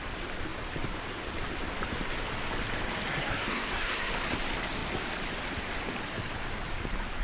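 Single-wheel hiking cart rolling over a rough dirt trail, heard from a camera mounted on the cart: a steady rumble with many small knocks and rattles from the wheel and frame, and a hiss that swells in the middle.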